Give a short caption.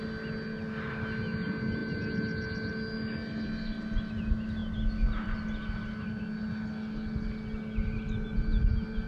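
Steady thin whine of an E-flite Carbon-Z Cessna 150T RC plane's electric motor and propeller flying far off.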